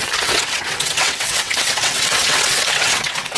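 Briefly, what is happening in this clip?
Newspaper wrapping crinkling and rustling in irregular handfuls as it is pulled open from around a packed item.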